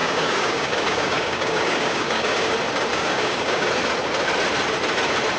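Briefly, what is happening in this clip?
Empty ore cars' wheels pounding across a railroad diamond crossing: a rapid, unbroken clatter of impacts that sounds more like a machine gun firing.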